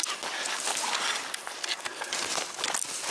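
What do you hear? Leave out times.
Footsteps crunching through shallow snow and brushing past dry twigs and underbrush, at a steady walking pace.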